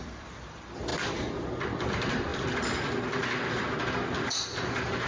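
Golf 7-iron striking a ball off a driving-range mat: a sharp crack about a second in, then a second crack some three seconds later, over steady background noise.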